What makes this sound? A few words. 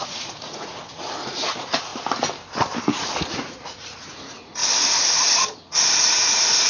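aerosol spray can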